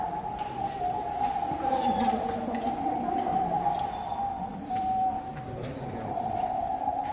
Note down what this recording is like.
small pigeons and other birds in the desert house at Schonbrunn